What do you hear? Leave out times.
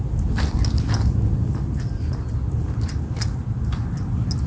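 Handling and walking noise on a handheld phone microphone: a low rumble with scattered sharp clicks and crunches at uneven intervals.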